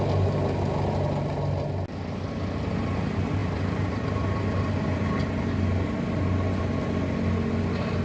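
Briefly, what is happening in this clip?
A portable gasoline generator and a New Holland skid steer loader's diesel engine running together as a steady mechanical drone.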